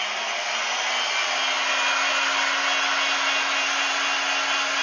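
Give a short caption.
Electric heat gun switched on.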